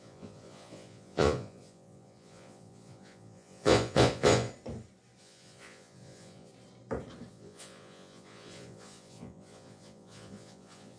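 Wooden spoon knocking and scraping against a cooking pot while stirring thick turn cornmeal to mix out the dry lumps. There is one knock about a second in, three quick loud knocks around four seconds, another near seven seconds, and fainter knocks between, over a low steady hum.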